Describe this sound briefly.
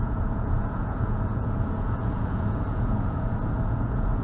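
Road and tyre noise with engine hum heard from inside a car's cabin at motorway speed.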